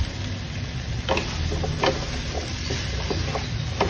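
Chicken and chayote slices sizzling steadily in a nonstick wok, with a few short knocks of wooden spatulas against the pan as they are stirred, one near the end.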